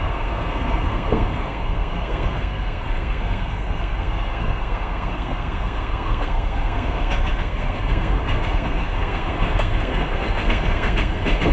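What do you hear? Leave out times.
Passenger train running at speed, heard from inside a carriage: a steady, heavy rumble of wheels on rails with a few sharp clicks from the track.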